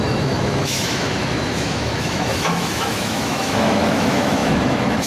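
Loud, continuous rumble and clatter of an automatic wheel-forging line at work, with a few sharper knocks about one, three and five seconds in.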